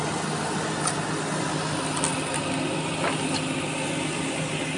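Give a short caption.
JCB 3DX backhoe loader's diesel engine running steadily while the backhoe arm digs and lifts mud.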